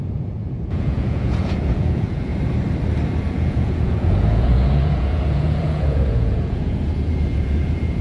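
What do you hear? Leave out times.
Steady, even rumble of a jet airliner's cabin in flight.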